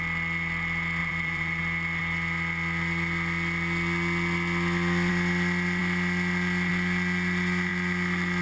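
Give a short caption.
Flex-wing microlight trike's engine and propeller droning steadily in cruising flight.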